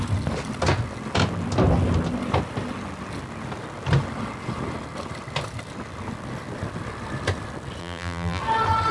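Ride noise from a moving motorcycle: steady road and wind noise with a few sudden knocks. Near the end a vehicle horn sounds for about a second and a half.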